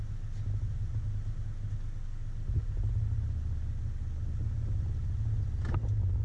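Outboard motor of a Sea Ark aluminum boat running steadily, a low even hum. A brief sharp knock near the end.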